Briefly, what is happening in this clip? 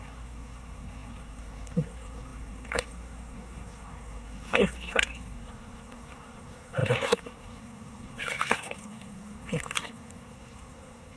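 Hands sloshing and splashing in a shallow muddy puddle, feeling through the mud and water for fish.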